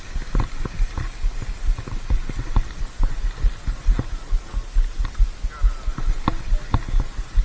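Irregular low thumping and rubbing on a body-worn camera's microphone as hands work a spinning rod and reel, with scattered light clicks.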